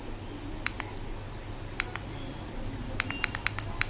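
Small buttons on a Noise Play action camera clicking as they are pressed to scroll through saved videos: scattered sharp clicks, then a quicker run of about eight near the end, over a low steady hum.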